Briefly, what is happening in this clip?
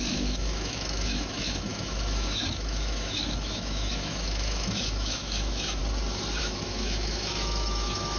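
Wood lathe running while a long hand-held turning tool cuts into a spinning wooden spindle: a continuous scraping of steel on wood over a steady low motor hum.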